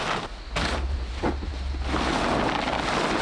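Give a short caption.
Plastic tarpaulins crinkling and rustling loudly as they are dragged and folded.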